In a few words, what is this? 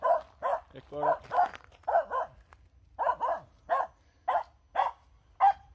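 dog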